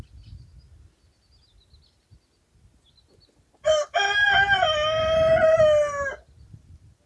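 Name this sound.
rooster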